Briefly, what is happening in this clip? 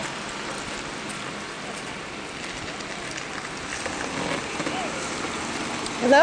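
Steady outdoor background hiss.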